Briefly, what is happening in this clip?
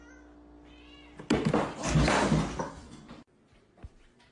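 A cat meowing.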